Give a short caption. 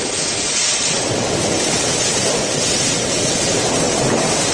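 Stage fog machine spraying with a loud, steady hiss that starts suddenly.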